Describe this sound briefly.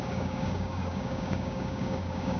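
Can-Am Commander side-by-side's V-twin engine idling steadily.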